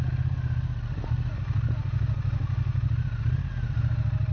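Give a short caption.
Triumph Bonneville T120's 1200cc parallel-twin engine burbling at low revs through its twin pea-shooter exhausts while the bike is ridden, heard from on the bike.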